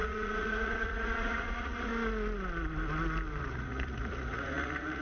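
Racing go-kart engine heard from onboard at speed. Its pitch holds high, drops from about two to three seconds in as the throttle comes off, then climbs again near the end as it accelerates.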